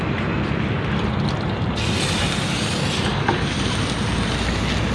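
Steady rushing noise, with a short hiss about two seconds in as hot, freshly soldered metal held in pliers is dipped into a bucket of water and steams.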